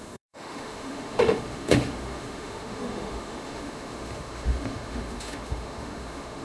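Panela syrup simmering in a pot around fried torrejas: a steady low bubbling. Two short sharp knocks come close together about a second in.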